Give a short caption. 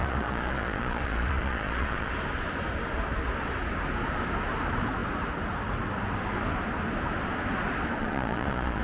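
Outdoor city street ambience.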